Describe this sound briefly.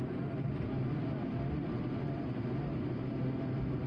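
Cabin noise inside an Airbus A220-300 taxiing after landing: its Pratt & Whitney PW1500G geared turbofans running at taxi power, with a steady low hum over an even rush of noise.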